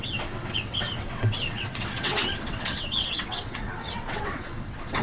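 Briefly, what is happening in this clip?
Chickens clucking and small birds chirping in a continual busy chatter, with scattered sharp clicks and knocks.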